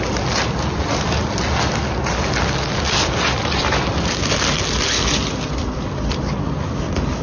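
Thin plastic mailer bags crinkling and rustling as they are cut open with scissors and pulled apart, in irregular crackles with a few louder rustles in the middle.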